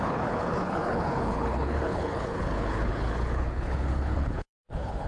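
Motorcycle under way: wind rushing over the microphone, with the engine's low drone beneath that grows stronger about two seconds in. The sound drops out for a moment near the end.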